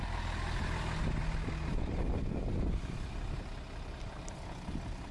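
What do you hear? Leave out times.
Diesel bus engines running.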